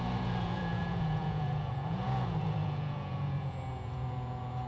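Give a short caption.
Porsche GT3 race car's flat-six engine heard from inside the car at racing speed.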